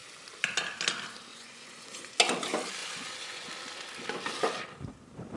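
Sliced potatoes sizzling as they fry in hot oil in a metal pressure cooker, stirred with a steel ladle that scrapes against the pot a few times. The sizzle drops away near the end.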